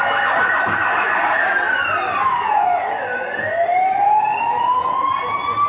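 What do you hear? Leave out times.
Siren wailing, several overlapping tones slowly gliding up and down in pitch.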